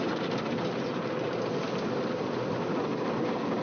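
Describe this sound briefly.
Automatic car wash machinery heard from inside the car: a steady low noise of water spray and the cloth brushes sweeping over the car's body and windshield.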